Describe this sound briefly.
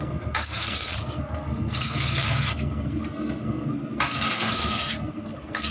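Steel parts of a spiral staircase scraping against each other as they are handled.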